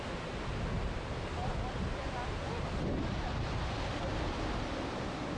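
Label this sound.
waterfall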